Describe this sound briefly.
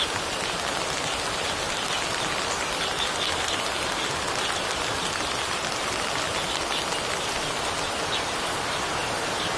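Steady rain falling, an even hiss with faint, short, high ticks of drops scattered throughout.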